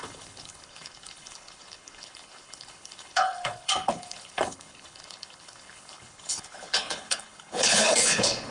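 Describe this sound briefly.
Water splashing and trickling among irregular knocks and handling clatter.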